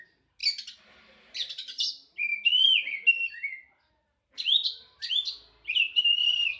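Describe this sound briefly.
Oriental magpie-robin (kacer) singing in aggressive fighting mode.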